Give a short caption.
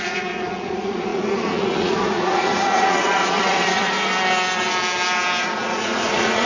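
Two-stroke racing outboard engines of 350cc-class powerboats running at high revs, several at once, their pitch drifting up and down as the boats pass and turn.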